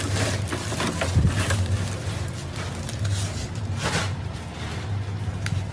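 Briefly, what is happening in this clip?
Plastic wrapping crinkling with handling clicks and knocks as a new window air conditioner is unwrapped and handled.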